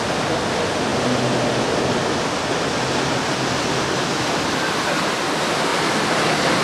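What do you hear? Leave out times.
Steady rush of water pouring through the lock's sluice valves as the lock chamber fills or drains.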